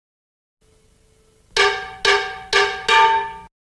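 A short percussion sting of four struck, ringing metallic notes, about half a second apart. Each note dies away, and the last is cut off abruptly.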